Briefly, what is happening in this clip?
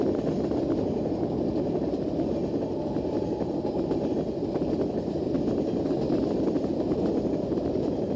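Nathan K5HL five-chime horn on a GE ES44AC locomotive sounding a short blast.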